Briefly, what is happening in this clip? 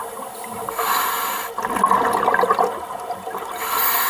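Underwater scuba breathing.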